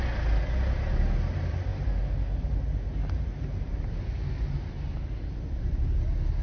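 Car's engine and cabin rumble, low and steady, heard from inside the car.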